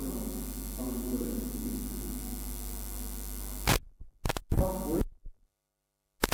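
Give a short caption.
Steady electrical mains hum in the microphone's audio, with a faint voice underneath.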